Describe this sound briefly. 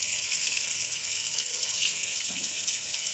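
Stuffed bell peppers deep-frying in hot oil, giving a loud, steady sizzle.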